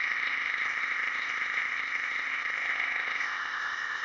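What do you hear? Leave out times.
Night ambience.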